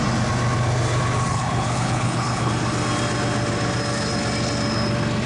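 CSX GE diesel locomotives passing close by, their engines running with a steady low drone, followed by empty coal hoppers rolling over the rails.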